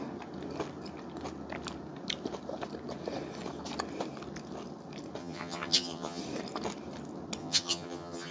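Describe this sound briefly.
Close-miked chewing of a Hallabong citrus fruit mochi: soft, wet mouth sounds broken by many scattered sharp clicks and smacks.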